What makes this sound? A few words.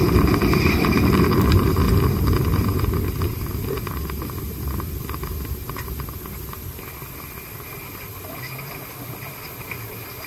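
wind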